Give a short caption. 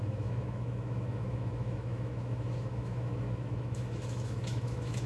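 A steady low hum.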